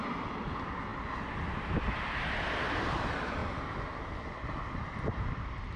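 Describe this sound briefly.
Wind rushing over the microphone and tyre rumble from a bicycle rolling on asphalt.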